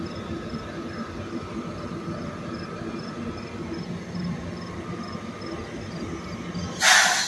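An NJ Transit commuter train hauled by an ALP-46A electric locomotive rolls steadily past, its wheels rumbling on the rails. About seven seconds in, a loud burst of hissing air comes from the train and lasts under a second.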